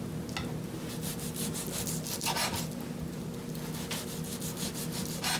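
Ceramic knife sawing back and forth through a seared steak on a wooden cutting board: faint rasping strokes in two bouts, the second stopping near the end.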